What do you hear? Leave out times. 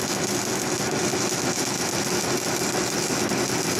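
Shielded metal arc (stick) welding arc from a 7018 electrode running a stringer bead on scrap steel: a steady, dense crackling hiss.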